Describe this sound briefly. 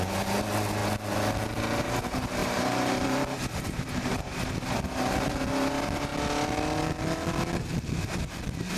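Car-engined single-seater race car's engine heard onboard at speed, revving up through the gears and easing off into corners again and again, its pitch climbing and falling back with each run.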